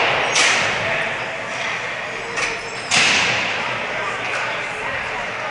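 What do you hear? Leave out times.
Ice hockey rink sounds: skate blades scraping on the ice and sticks and puck knocking.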